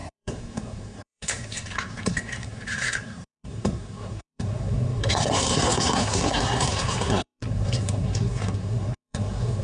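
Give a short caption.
A metal wire whisk clicking and scraping through flour and cocoa powder in a ceramic bowl.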